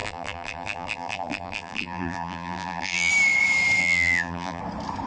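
A person's breathy whistle, held for about a second and a half at one pitch and dipping at the end, comes after a quick run of about ten sharp, high clicks. A faint low steady hum runs underneath.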